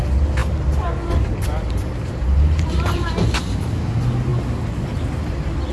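Low, uneven wind rumble buffeting the microphone outdoors, with a few brief, indistinct voice sounds.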